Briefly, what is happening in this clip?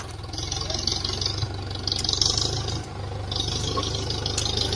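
Mahindra Yuvo tractor's diesel engine running while hauling a tipping trailer.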